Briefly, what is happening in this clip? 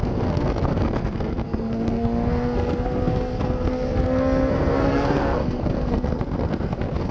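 Yamaha FZ1's inline-four engine at track pace, its pitch climbing and falling with the throttle and breaking briefly at gear changes.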